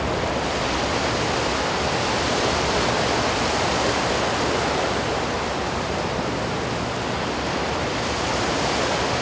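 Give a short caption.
Small waves breaking and washing up on a sandy beach.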